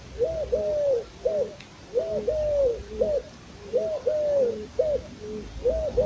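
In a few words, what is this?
dove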